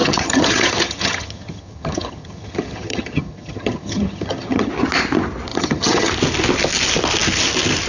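Packaging crinkling and rustling as a boxed Christmas activity kit is opened and its contents handled, with a sharp click about five seconds in.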